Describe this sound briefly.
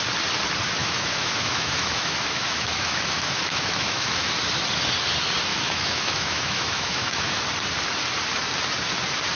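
Steady rain falling in an even hiss, mixed with scattered sharp crackles and pops from a fireplace fire.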